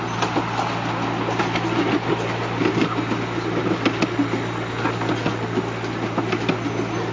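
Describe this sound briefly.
Miniature railway train running: a steady low drone from the locomotive, with scattered clicks and rattles from the small wheels on the track.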